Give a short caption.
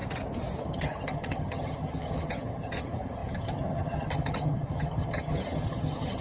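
Firewood crackling as it burns in a small metal fire pit: irregular sharp pops over a steady low hiss.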